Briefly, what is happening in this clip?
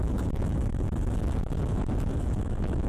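Loud, steady rush of wind on the microphone and rumbling running gear of an Arrow Dynamics suspended roller coaster train in motion, heard from a rider's seat.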